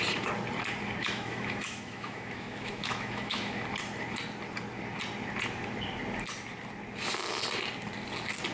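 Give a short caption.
Close-miked eating of corn on the cob: teeth crunching through the kernels, with many sharp wet mouth clicks while chewing.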